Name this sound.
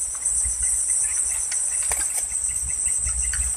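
insects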